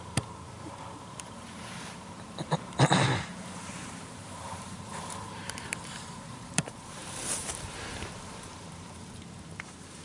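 Handling noise from a hand-held camera: scattered clicks and the rustle of clothing against the microphone, loudest in a short rush about three seconds in.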